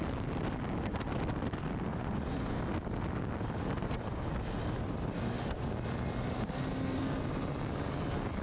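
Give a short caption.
Honda CRF450RL single-cylinder four-stroke engine running hard at speed, under heavy wind noise on the microphone.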